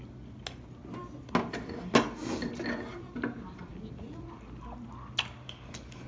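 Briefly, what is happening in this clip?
Metal spoons clinking and scraping against ceramic bowls and an earthenware pot, in scattered sharp clicks, with chewing in between.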